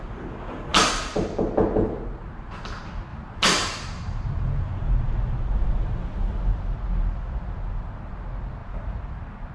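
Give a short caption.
Door lock hardware being worked by hand: scattered sharp metallic clicks and knocks.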